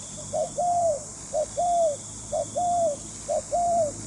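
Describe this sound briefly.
Spotted dove cooing.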